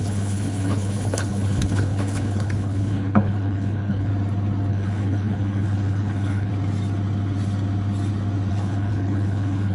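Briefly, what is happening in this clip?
Spice paste sizzling as it fries in oil in a pan, over a steady low hum.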